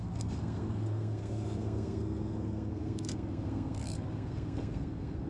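Steady low mechanical hum from the kayak's drive while it moves along trolling a lure, with a few light clicks around the middle.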